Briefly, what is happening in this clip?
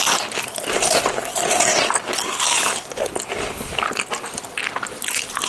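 Eating sounds.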